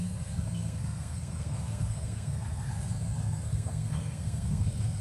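Ship's engine running as a steady low drone.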